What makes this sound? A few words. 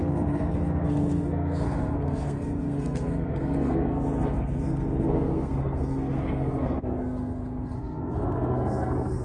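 engine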